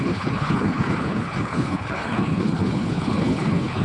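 Jet airliner engines running at taxi power, a steady rush heard from across the airfield, with wind rumbling unevenly on the microphone.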